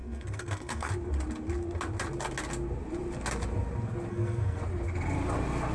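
Scattered clicks and knocks of packaged shop goods and plastic bottles being handled and moved while shelves are restocked, over a low rumble of movement.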